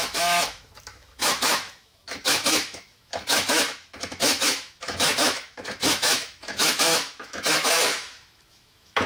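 Milwaukee Fuel cordless drill/driver running in about a dozen short bursts as it spins nuts down onto the studs of a copper terminal block; the bursts stop about nine seconds in.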